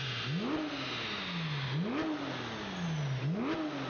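Porsche 991.1 GT3's naturally aspirated 3.8-litre flat-six on its standard exhaust, revved three times on a chassis dyno. Each rev climbs sharply in pitch and then falls back over about a second.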